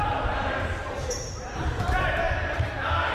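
Rubber dodgeballs thudding on a wooden gym floor amid players' voices, all echoing in the gymnasium, with one sharp hit a little under three seconds in.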